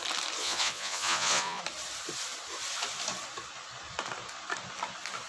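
Plastic food packets crinkling as hands rummage in a cardboard box, followed by scattered light clicks and knocks of tin cans being shifted.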